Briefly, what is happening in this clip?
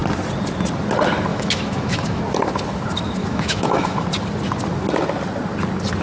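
A tennis ball bounced repeatedly on a hard court before a serve.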